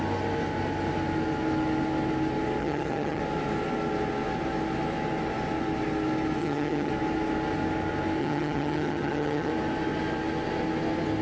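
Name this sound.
backhoe loader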